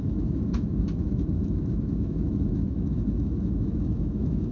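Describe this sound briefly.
Cabin noise inside a jet airliner rolling on the ground after landing: a steady low rumble of the engines and wheels, unchanging throughout.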